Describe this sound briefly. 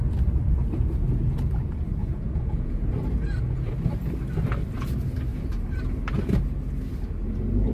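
Inside a car driving slowly over a rough unpaved stone road: a steady low rumble of engine and tyres.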